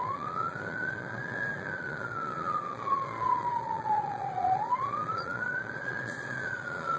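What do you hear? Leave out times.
Rescue truck's siren running code 3, heard from inside the cab over the truck's engine.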